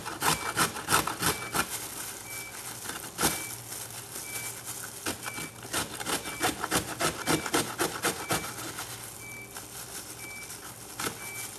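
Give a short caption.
Carrot being grated by hand on a stainless steel box grater.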